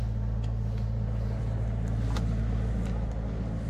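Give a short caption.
An engine idling steadily, a constant low drone, under the swish and rustle of tall grass and footsteps as someone pushes through it on foot.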